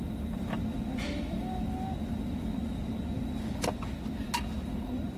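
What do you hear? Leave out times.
Hard plastic center-console cup-holder trim being handled and fitted, giving scattered sharp clicks and knocks over a steady low background rumble.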